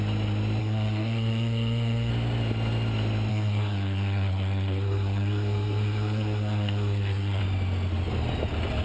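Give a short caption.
Engine running steadily, its pitch drifting gently up and down with throttle.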